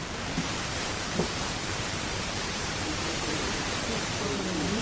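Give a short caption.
Steady hiss throughout.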